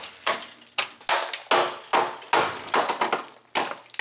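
Rusted-through fender and wheel-arch sheet metal of a 2003 Chevrolet 2500HD crackling and snapping as it is broken away by hand, a string of sharp cracks with crumbling in between. The metal is so rotten that it breaks off in pieces.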